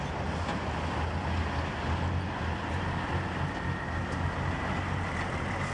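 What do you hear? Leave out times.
Fire engines driving past one after another at low speed, their diesel truck engines running, with road traffic behind.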